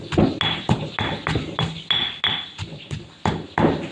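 Granite pestle pounding garlic, chilies and galangal in a granite mortar, about three strikes a second. Some strikes ring briefly off the stone.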